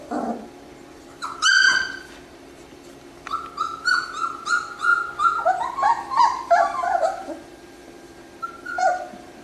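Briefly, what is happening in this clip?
German shorthaired pointer puppies yipping and whimpering as they play.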